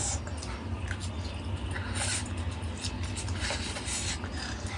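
A person eating instant noodles with a fork: soft slurping and chewing, with small clicks of the fork on a metal plate, over a steady low hum.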